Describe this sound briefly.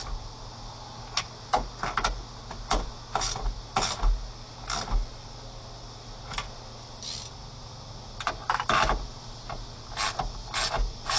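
Ratchet wrench clicking in short, rapid runs again and again, working the three nuts that hold a new side mirror to a pickup's door.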